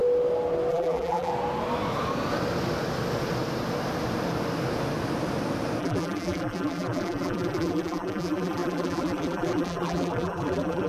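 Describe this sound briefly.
EH200 electric freight locomotive moving off under power.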